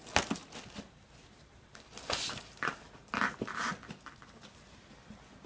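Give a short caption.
A dog nosing and tearing at a white cardboard cookie box and its paper wrapping.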